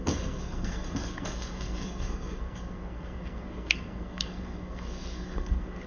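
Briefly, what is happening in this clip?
Close-miked chewing and wet mouth sounds.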